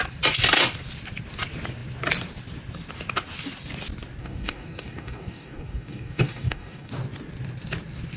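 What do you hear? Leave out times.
Scattered clicks and taps of small metal phone parts and tweezers against a stainless steel tray as a Vertu phone is taken apart by hand.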